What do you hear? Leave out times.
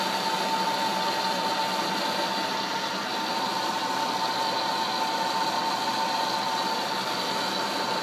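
Lilian SBM-5V CNC turret milling machine running a program.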